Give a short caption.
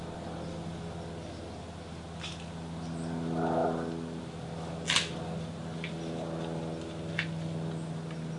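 A steady low mechanical drone like a running engine.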